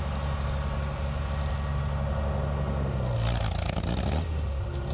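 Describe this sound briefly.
Older farm tractor's engine running while driving along, heard from the seat just behind its upright exhaust stack.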